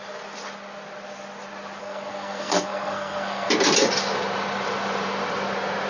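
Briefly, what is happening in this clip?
Kitchen oven open, its fan running with a steady hum that starts with a click at the opening of the door. Several sharp metallic knocks and clinks come from a baking tray and a quiche tin being slid onto the oven racks.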